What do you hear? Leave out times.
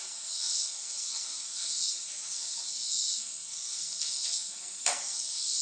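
A few sharp clicks as parts of a small pressure-washer engine are handled.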